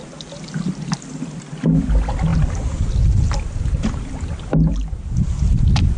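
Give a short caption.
Canoe paddling.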